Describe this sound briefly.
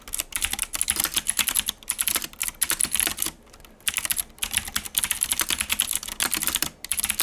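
Fast typing on an IKBC F108 mechanical keyboard with Cherry MX Blue clicky switches.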